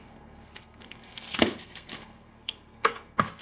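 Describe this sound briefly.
Metal engine parts clinking and knocking as the cooling-fan pulley and its housing are pulled apart and handled on a concrete floor.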